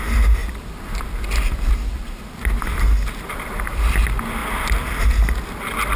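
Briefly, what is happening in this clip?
Skis swishing through fresh powder snow turn after turn.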